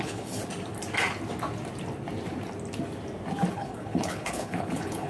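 Hands squishing and turning raw chicken pieces in a wet spice marinade in a plastic bowl: irregular wet squelches and slaps, the sharpest about a second in.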